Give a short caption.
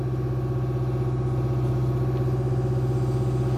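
Kubota KX057-4 mini excavator's four-cylinder diesel engine running steadily at working revs as the machine swings and works its bucket and thumb to grab a log round.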